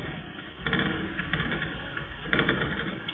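Chalk scratching and tapping on a blackboard as a sentence is written by hand, over a steady low background hum.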